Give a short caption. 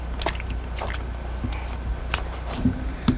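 Irregular wet squishes, clicks and scrapes of a toddler's hands digging in soft mud and dirt.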